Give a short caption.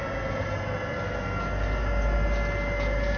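Civil defense air-raid siren sounding a held wail.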